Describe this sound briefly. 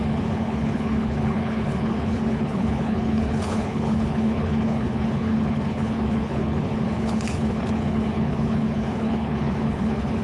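Steady low machine hum, like a kitchen appliance or fan running, with a few brief faint crinkles of a plastic cheese bag being handled.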